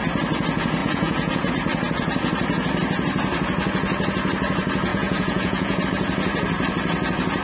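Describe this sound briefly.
Small single-cylinder petrol engine running steadily at a constant speed, driving a soybean dehulling and splitting machine.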